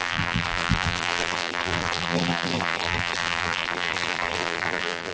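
Audience applauding, thinning out and fading toward the end. There are a few low thumps about half a second in and faint voices underneath.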